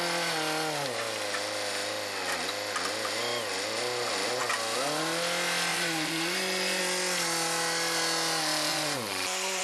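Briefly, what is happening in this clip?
Telehandler's diesel engine running, its pitch rising and falling again and again as the hay grapple and boom are worked.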